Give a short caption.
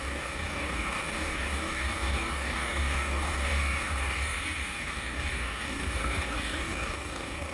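Onboard sound of a Sodi rental kart's Honda engine under way, its pitch climbing slowly again and again as it pulls out of corners, over heavy wind rumble on the camera housing. A few sharp knocks stand out.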